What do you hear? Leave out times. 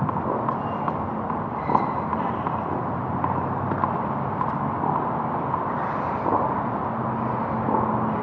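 Tennis balls struck by rackets and bouncing on a hard court during doubles rallies: sharp pops in clusters.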